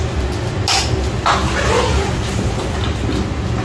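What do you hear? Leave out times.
Snap fasteners on a portable projector screen's aluminium frame clicking shut as the screen fabric's grommets are pressed on one at a time: about a dozen sharp clicks at irregular intervals, some in close pairs, over a low steady hum.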